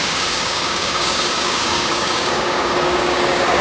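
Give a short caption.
Gotha T2-62 tramcar running on its rails and passing close by.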